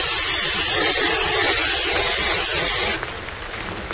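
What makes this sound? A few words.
spray can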